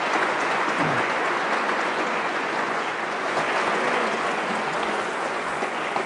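Audience applauding: a steady wash of many hands clapping that starts to ease off near the end.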